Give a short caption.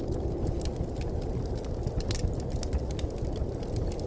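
Steady muffled rumble with many scattered sharp crackles throughout.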